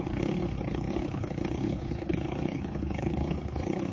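Motorcycle engine running steadily, its pitch holding level.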